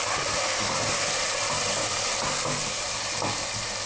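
Onions, tomatoes and spices sizzling in hot oil in a nonstick pot as they are stirred, frying into the onion-tomato masala base for dal. Several light knocks of the stirring spoon against the pot come in the second half, and the sizzle eases off slightly.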